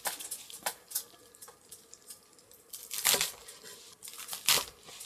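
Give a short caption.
Cooking and food preparation with utensils and dishes: irregular clinks and knocks.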